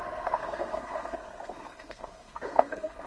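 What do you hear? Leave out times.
Muffled water noise picked up by a camera held underwater.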